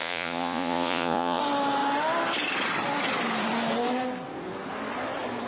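Audi Sport Quattro rally car's turbocharged five-cylinder engine running hard at high revs. Its pitch steps down once about halfway through, then the sound fades somewhat near the end.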